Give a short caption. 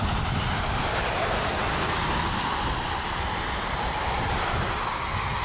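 Wind rumbling on the microphone over the noise of traffic on a wet road.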